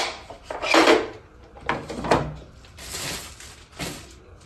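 Extendable bamboo cutlery organizer being handled: hard wooden knocks and clacks about a second apart, one with a short sliding scrape, then a fainter rustle.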